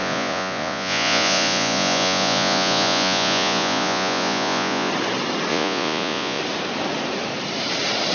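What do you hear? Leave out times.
Small ocean waves breaking and washing up a sandy beach.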